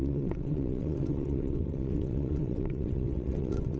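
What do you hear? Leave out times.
Bicycle riding along.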